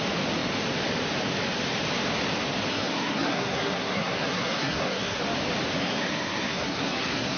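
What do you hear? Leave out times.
Waterfall heard up close: a steady, loud rush of falling water.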